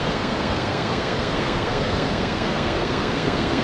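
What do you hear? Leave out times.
Steady rush of a waterfall and stream running over rocks.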